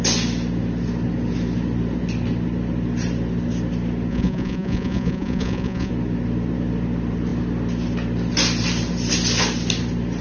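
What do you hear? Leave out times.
Steady low machine hum, with scattered knocks and clicks.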